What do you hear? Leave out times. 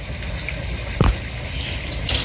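Outdoor riverbank ambience: a low rumble like wind on the microphone and a steady high-pitched whine.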